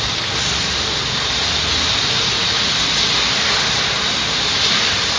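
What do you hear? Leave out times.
Hot oil sizzling steadily as pieces of sun-dried beef deep-fry in a steel wok.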